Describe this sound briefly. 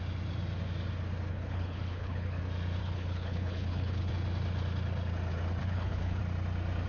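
Engine of a 3-ton ride-on road roller running steadily as the roller drives.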